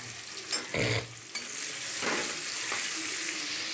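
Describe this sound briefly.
Chopped onions sizzling in hot oil in a kadhai, stirred with a spatula that scrapes and knocks against the pan a few times.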